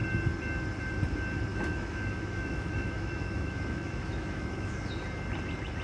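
Low steady rumble of an approaching train, with faint steady high-pitched tones over it and a run of quick ticks near the end.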